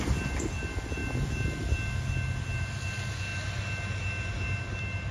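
Diesel engine of a Norfolk Southern GE AC44C6M locomotive rumbling steadily as it leads a slow freight train toward the listener, with a faint steady high whine above it.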